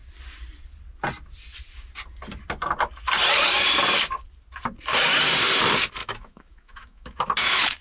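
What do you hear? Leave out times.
Cordless drill driving screws into wooden door boards in five short bursts.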